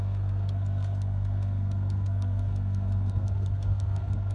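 Motorboat engine running steadily: a deep, even hum with a fast, regular faint ticking on top.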